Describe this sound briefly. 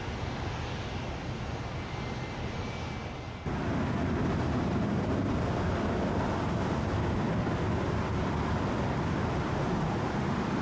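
Jet airliner engines running at an airport, a steady rumble with a faint high whine.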